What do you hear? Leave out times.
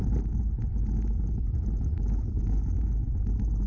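Steady low wind rumble on the microphone of a bicycle-mounted camera while riding, mixed with tyre noise rolling over a gravel trail.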